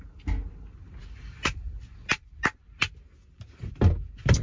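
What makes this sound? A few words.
hand clap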